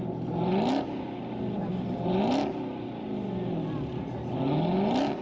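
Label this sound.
car engine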